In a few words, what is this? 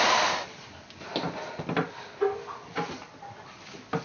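electric mixer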